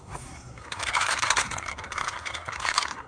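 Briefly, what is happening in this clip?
Two spells of rustling and rattling as a small plastic tray of dry cat food is carried and jostled.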